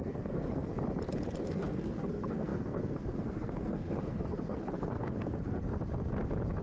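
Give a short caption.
Wind buffeting the microphone while riding, over steady vehicle and road noise.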